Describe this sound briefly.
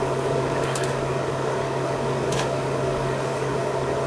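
Steady low background hum, with a few faint light clicks from handling stranded wire, small fork terminals and a crimping tool.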